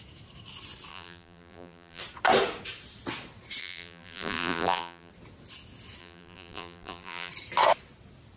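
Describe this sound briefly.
Small plastic slime containers handled and opened by hand, with a band or seal pulled off one of them. The handling comes in short, irregular bursts of rustling and scraping, with brief pauses between them.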